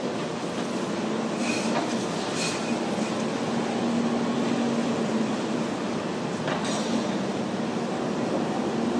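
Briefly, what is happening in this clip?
Heavy construction machinery running steadily: diesel engines and hydraulics make a low hum that swells and fades several times.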